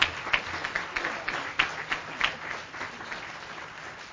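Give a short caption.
Audience applauding, many people clapping at once. The applause slowly thins.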